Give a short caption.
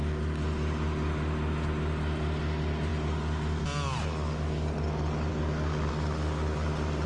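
Small petrol engine running steadily at constant speed.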